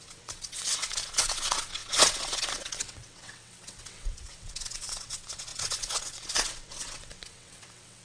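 Trading-card pack wrapper being torn open and crinkled by hand, in two bursts of crackly rustling, the second starting about four and a half seconds in.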